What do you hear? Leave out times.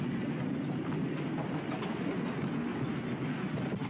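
Steady rumbling and clattering of a moving vehicle.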